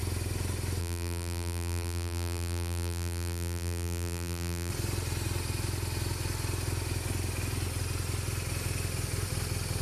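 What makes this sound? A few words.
motorcycle engine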